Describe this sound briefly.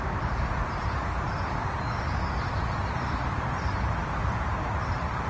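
Breeze rustling through tree leaves as a steady hiss.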